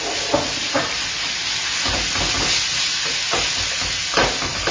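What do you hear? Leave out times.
Wild broccoli and taggiasche olives sizzling in hot oil in a frying pan.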